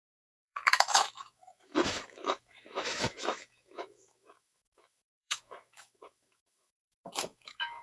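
Close-miked chewing of crunchy tortilla chips. Loud crunches for about three seconds, starting half a second in, then softer chewing in short spells, with a last cluster of crunches near the end.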